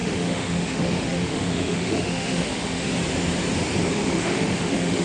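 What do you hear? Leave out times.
Self-service car wash's high-pressure wand spraying water, a steady hiss with a steady low motor hum beneath.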